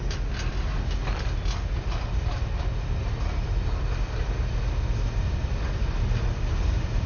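Slow-moving freight train rolling past, the many wheels of a Schnabel heavy-load car's multi-axle trucks clicking and clanking irregularly on the rails over a steady low rumble.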